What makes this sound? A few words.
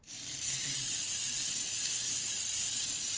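toy robot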